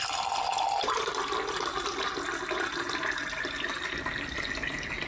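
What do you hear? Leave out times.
Water stream from an LG PuriCare water purifier's spout pouring into a glass, rising slightly in pitch as the glass fills.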